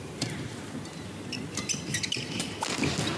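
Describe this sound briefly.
Badminton rallies in an arena: sharp cracks of rackets hitting the shuttlecock and brief squeaks of shoes on the court.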